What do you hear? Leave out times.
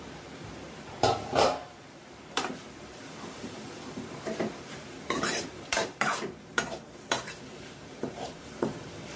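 Steel ladle stirring grated carrot in a metal kadai, scraping and knocking irregularly against the pan.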